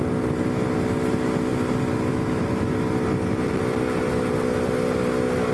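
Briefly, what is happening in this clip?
Honda CBR250RR parallel-twin engine heard from the rider's seat while under way.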